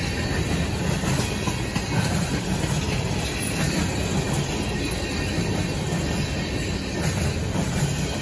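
Slow CSX freight train of covered steel-coil cars rolling past close by, its wheels rumbling steadily over the rails.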